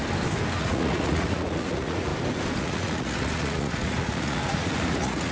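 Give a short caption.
Caterpillar kiddie roller coaster train running along its steel track, a steady loud rumble with no clear pitch.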